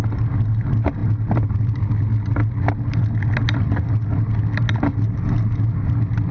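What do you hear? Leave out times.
Cyclocross bike ridden over rough grass and a dirt path, heard through a camera mounted on the bike: a steady low rumble with frequent knocks and rattles from the bumps.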